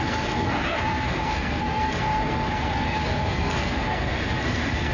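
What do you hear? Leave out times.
Steady hum of bakery machinery with a constant whine. Over it come a few sharp knocks and clatters as baked buns are tipped off metal baking trays onto a perforated steel table.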